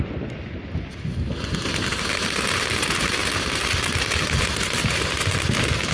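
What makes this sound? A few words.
firework fountain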